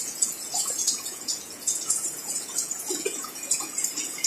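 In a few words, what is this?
rain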